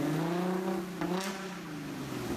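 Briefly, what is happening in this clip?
Audi A7 3.0T's supercharged V6 free-revving through an Armytrix cat-back valvetronic exhaust.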